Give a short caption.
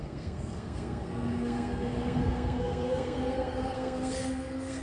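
NJ Transit electric commuter trains passing close through a station.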